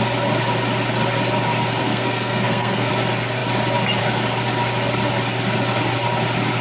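Steady low hum over a soft hiss from a running desktop computer, with one faint click about three and a half seconds in.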